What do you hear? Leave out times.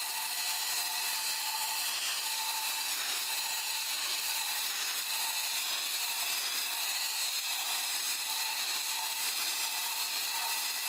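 High-pressure water jet hissing steadily from a hand-held nozzle as it blasts paint and rust off a steel box section. A faint wavering whistle runs under the hiss.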